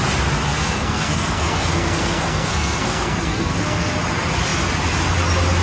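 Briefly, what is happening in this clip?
Steady low rumble of road traffic and engines.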